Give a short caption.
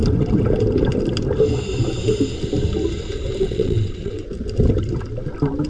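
Underwater recording of a diver: a continuous low rumble of water and bubbling.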